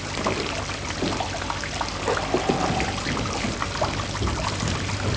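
Indoor ornamental fountain splashing and trickling into its basin, a steady patter of falling water over a low steady hum.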